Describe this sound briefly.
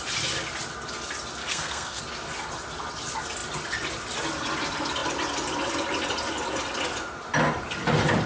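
Kitchen tap running steadily into a sink, broken by a few short, sharp knocks.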